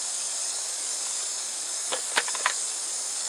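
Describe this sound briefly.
Steady, high-pitched chorus of insects, with a few short crackles and clicks from cabbage leaves being handled.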